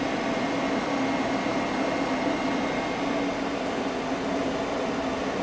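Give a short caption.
Wanhao Duplicator 8 LCD resin 3D printer running steadily with a mechanical hum while it prints its first layer.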